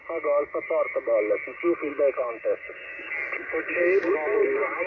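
Voice of a distant ham station received on a shortwave transceiver over single sideband on the 40 m band: thin, narrow-band speech with no bass, with a faint steady whine in the upper part of the voice range.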